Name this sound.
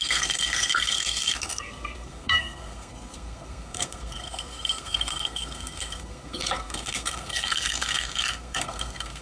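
spoon stirring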